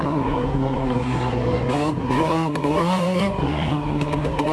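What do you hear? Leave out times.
Dirt bike engine heard from the rider's position, revving up and down over and over as the rider accelerates, shifts and backs off around a motocross track.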